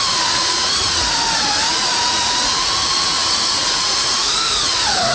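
FPV racing quadcopter's electric motors and propellers whining loudly over a hiss, the pitch wavering with the throttle; about five seconds in it drops sharply as the throttle is cut, then climbs back.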